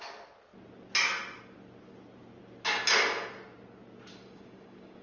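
Short, sharp metal clanks on steel roll-cage tubing, five or six of them spaced a second or two apart, each dying away within half a second. A steady low hum starts about half a second in.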